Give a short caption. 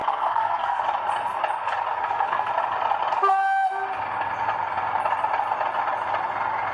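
Sound-fitted model Class 37 diesel locomotive running, its small speaker playing a steady diesel engine sound.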